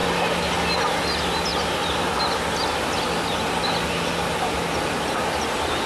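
Small birds chirping and singing over a steady outdoor background hiss, with a faint steady low hum underneath.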